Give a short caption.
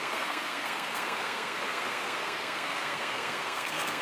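Steady rush of a shallow river running over rocks.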